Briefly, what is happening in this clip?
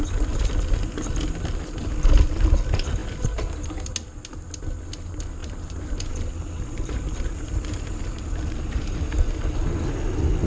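Mountain bike rolling over a dirt trail: steady rumble of wind on the microphone and tyres on the ground, with the bike rattling and a few sharp clicks or knocks.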